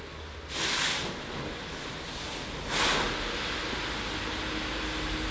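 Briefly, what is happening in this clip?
Steady low rumble of a vehicle on the move.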